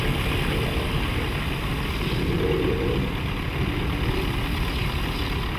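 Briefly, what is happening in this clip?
Nissan Navara pickup's 2.3-litre four-cylinder diesel engine running at low speed while the truck creeps through water.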